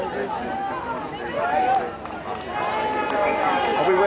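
Overlapping voices of several people chatting and calling out, no single clear speaker.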